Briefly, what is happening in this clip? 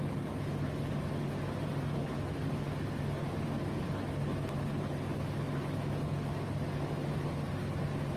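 Indesit IDC8T3 8 kg condenser tumble dryer running mid-cycle: a steady low hum that does not change.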